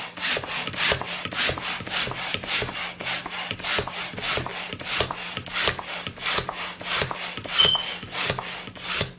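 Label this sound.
balloon pump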